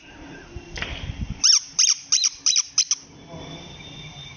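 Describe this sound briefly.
Squeaky rubber toy ball squeezed by hand, giving quick runs of three to five high squeaks, repeated several times with short pauses between.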